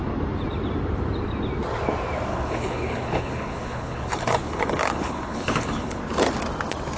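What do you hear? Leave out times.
A few faint knocks and clicks from a van's driver door and a man climbing into the seat, over a low steady background hum.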